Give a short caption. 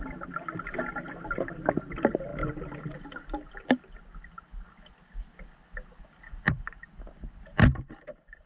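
Lake water sloshing and gurgling around the microphone.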